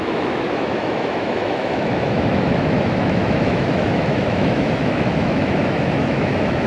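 Steady hiss of sea surf breaking on a sandy beach, mixed with wind on the microphone, growing a little louder and deeper about two seconds in.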